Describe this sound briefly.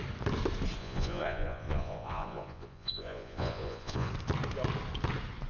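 Basketballs bouncing on a hardwood gym floor during a dribble-and-layup drill.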